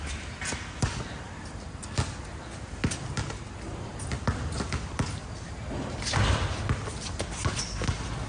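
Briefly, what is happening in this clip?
Basketball being dribbled on a court.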